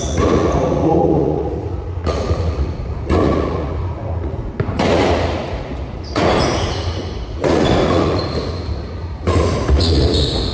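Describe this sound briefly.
Badminton rackets striking a shuttlecock in a rally.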